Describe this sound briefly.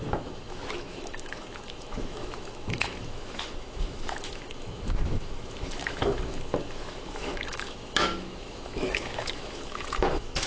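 A ham bone being lowered into a big pot of red peas and beef in their liquid: splashing and dripping, with scattered knocks and clinks against the pot.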